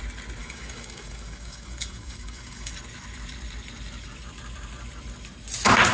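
Bared Oral-B electric toothbrush motor and drive running with a faint, steady buzz. A little over five seconds in, a loud clatter as the running assembly is dropped onto the desk.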